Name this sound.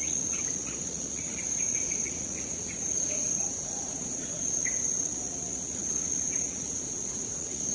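insect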